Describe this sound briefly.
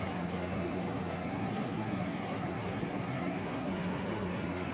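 Light aircraft's engine and propeller running at a steady cruise, heard from inside the cabin: an even drone that holds one pitch throughout.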